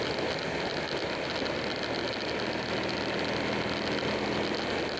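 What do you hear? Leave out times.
Buell 1125R's 1125 cc V-twin engine running at road speed under a steady rush of wind and road noise as the motorcycle rides through curves.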